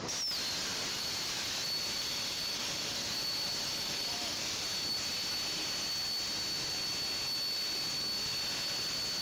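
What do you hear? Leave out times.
Hypertherm HyPerformance plasma torch on a CNC cutting table.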